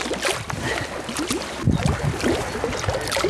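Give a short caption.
Pond water lapping and splashing in irregular little slaps around a floating, sealed plastic electrofisher case.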